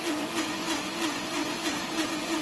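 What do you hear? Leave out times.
Countertop blender running at full speed, crushing ice and strawberries with milk into a smoothie.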